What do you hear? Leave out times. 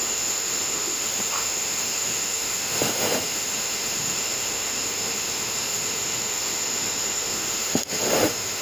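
Steady, high-pitched chorus of insects droning throughout.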